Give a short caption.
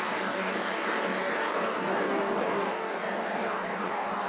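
Quadcopter drone's motors and propellers buzzing steadily in flight, with a whine whose pitch drifts up and down as the motors change speed.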